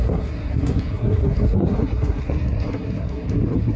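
Wind buffeting an outdoor microphone: a steady low rumble broken by irregular low thumps, heaviest in the first half.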